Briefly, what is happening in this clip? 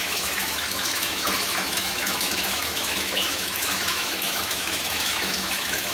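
Bath tap running steadily, pouring water into a bathtub that is already full.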